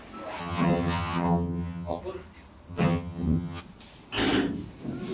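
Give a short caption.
Bare steel car body shell being tipped onto its side, knocking and thudding against the tyres it rests on.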